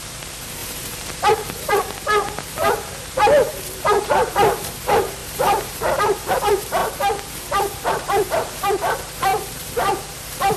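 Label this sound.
animal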